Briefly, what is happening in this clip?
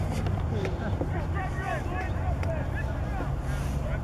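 Wind buffeting the microphone with a steady low rumble, under scattered distant shouts and calls from rugby players and spectators.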